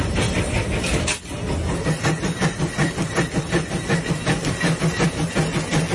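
Case steam traction engine running with an even chuffing exhaust beat, about four puffs a second. The sound drops out briefly about a second in.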